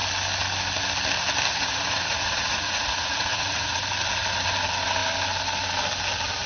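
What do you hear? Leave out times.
Saker mini 4-inch 20V cordless electric chainsaw running steadily as its chain cuts through a pressure-treated 2x8 board.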